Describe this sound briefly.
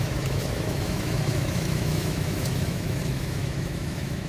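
Steady low motor hum, like an engine idling, with a few faint clicks over it.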